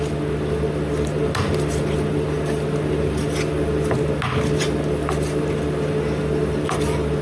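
Chef's knife chopping raw chicken on a plastic cutting board: a few sharp knocks of the blade striking the board, a second or more apart, over a steady low hum.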